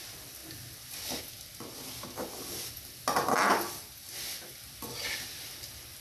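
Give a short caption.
Perforated metal slotted spoon scraping and tossing vermicelli around a metal kadhai, with irregular scrapes and clinks.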